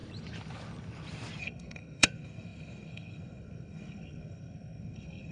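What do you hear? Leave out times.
A cast with a rod and reel: a short whoosh of the cast.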